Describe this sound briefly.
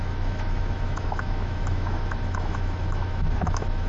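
Scattered clicks of a computer mouse and keyboard, a few louder than the rest, over a steady low hum.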